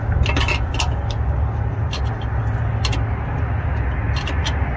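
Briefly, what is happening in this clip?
Scattered metal clicks and light knocks as tools and parts are handled under a truck's engine during refitting of the oil pick-up tube, over a steady low hum.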